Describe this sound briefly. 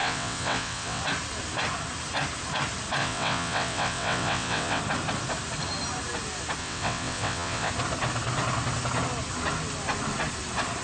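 Steam traction engine chuffing from its chimney as it moves off.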